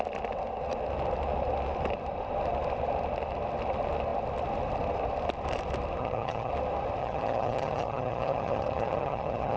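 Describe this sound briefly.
Steady rush of wind and road noise on a vehicle-mounted action camera descending a mountain road.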